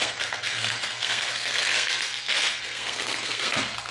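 Plastic inner bag of a cookie box crinkling and rustling in irregular bursts as it is pulled open by hand.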